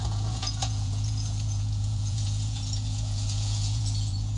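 A 1.7-ton Yanmar mini excavator's diesel engine running steadily, with scattered clinking and rattling of broken concrete and brick as the bucket moves through the rubble.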